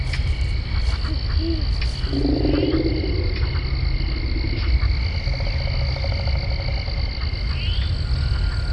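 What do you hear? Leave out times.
Night ambience of repeated frog-like croaking calls over a steady high-pitched chorus and a constant deep low rumble.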